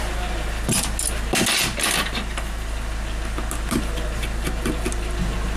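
Small clicks and clatter of an opened smartphone and a precision screwdriver being handled on a repair mat, loudest in a quick run of clicks about one and a half seconds in, then lighter ticks as the screwdriver works a screw. A steady low hum runs underneath.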